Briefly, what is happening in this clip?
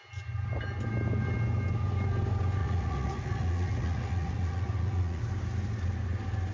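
Grade-crossing warning bell ringing with even repeated strikes while freight cars clatter over the rails.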